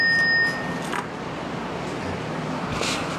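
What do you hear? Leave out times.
Steady room hiss.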